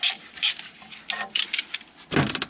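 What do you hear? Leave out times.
Hand socket ratchet clicking as 13 mm bolts are turned out.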